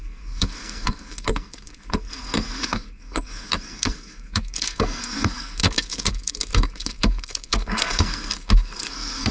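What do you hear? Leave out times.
Irregular sharp knocks and clinks of hard objects.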